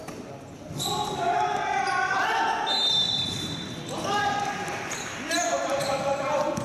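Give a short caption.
Basketball bouncing on an indoor court amid players' shouted calls, echoing in a large sports hall.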